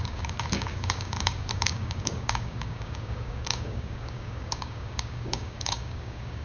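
Wet silica-gel desiccant beads in a plastic cup faintly crackling and popping, several irregular clicks a second: the beads cracking and breaking apart as they take up water.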